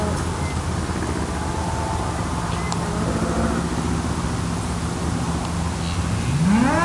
Piertanie, Suwałki, Polen - Piertanie, Suwałki - cows mooing, dog barking, rain setting in
Piertanie, Suwałki - cows mooing, dog barking, rain setting in. One car passing by. [I used Olympus LS-11 for recording]